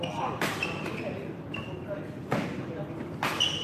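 Badminton rackets striking the shuttlecock during a rally: three sharp hits, with short high squeaks from shoes on the court floor between them.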